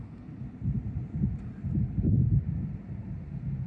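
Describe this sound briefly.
Wind buffeting the microphone: a low, gusting rumble that rises and falls irregularly throughout.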